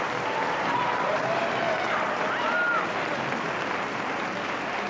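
Audience applauding, with a few voices calling out over the clapping. It eases slightly after about three seconds.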